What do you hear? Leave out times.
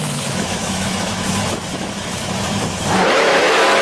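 Monster truck engines idling and revving, the pitch climbing and falling with the throttle.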